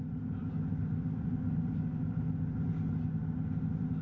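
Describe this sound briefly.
Tige 22ve wake boat's inboard engine running steadily at wakesurf speed, about 12 mph, with water rushing and churning in the wake behind the stern.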